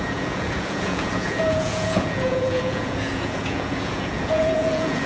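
Door chime of an R62A New York City subway car: a clean two-tone, high-then-low chime that sounds twice, about a second and a half and about four seconds in, over the steady noise of the train.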